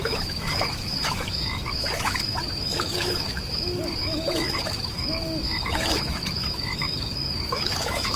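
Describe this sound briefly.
Frogs croaking in short runs of a few calls at a time, over a steady, high, pulsing insect trill and scattered small clicks.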